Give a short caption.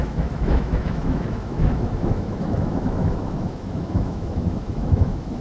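Thunder over rain.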